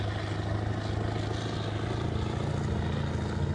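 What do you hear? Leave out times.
Mack prime mover's V8 diesel engine pulling a bulldozer on a low loader, heard from close behind its twin exhaust stacks.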